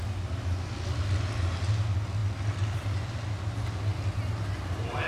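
A pack of IMCA Modified race cars running together around a short oval, their engines making a steady low drone. A voice comes in near the end.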